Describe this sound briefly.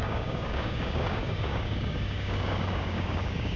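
Motorcycle engine running in stop-and-go traffic over a steady low rumble, its pitch rising and falling several times as the rider pulls away and eases off.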